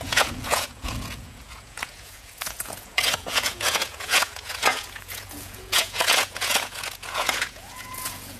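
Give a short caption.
Irregular sharp clicks and crackles of material being worked by hand.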